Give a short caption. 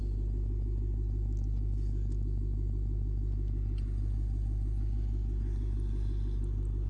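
Dodge Challenger Hellcat Redeye's supercharged 6.2-litre HEMI V8 idling steadily, a deep, even hum.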